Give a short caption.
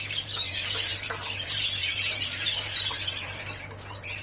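Canaries singing.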